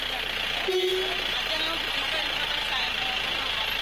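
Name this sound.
generator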